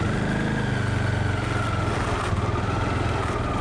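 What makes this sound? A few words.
engine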